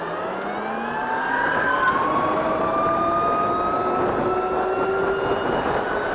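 Gogoro 2 Plus electric scooter's motor whining as it pulls away and speeds up, the whine rising steadily in pitch for several seconds over wind and road noise. The sound cuts off abruptly near the end.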